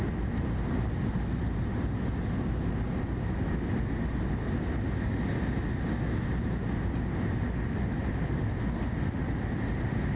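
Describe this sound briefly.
Inside the passenger cabin of an N700-series Shinkansen running at speed through a tunnel.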